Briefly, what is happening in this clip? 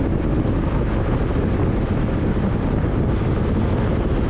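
Motorcycle engine running on the move, with heavy wind noise on the microphone.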